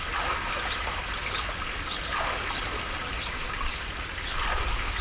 Povoa Das Leiras, Portugal, well - PovoaDasLeirasWell
walk through the village with binaural microphones, from time to time manipulating objects. recorded together with Ginte Zulyte. Elke wearing in ear microphones, Ginte listening through headphones.